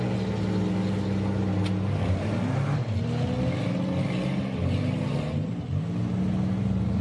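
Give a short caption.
Engines of several compact demolition-derby cars revving hard and easing off again and again, their pitch rising and falling as the cars push and ram each other.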